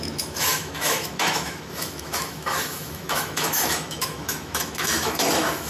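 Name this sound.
metal clanking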